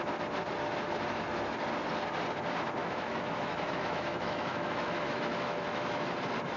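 Steady mechanical drone of construction machinery, with a constant high tone over it and a few faint clicks.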